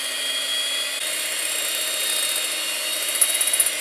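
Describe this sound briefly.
Electric hand mixer whisking an egg white in a glass bowl, the first stage of a meringue.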